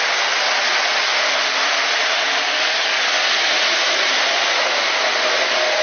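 O-gauge model trains running on a layout: a steady whir of electric motors and metal wheels on metal rail, with a faint steady hum.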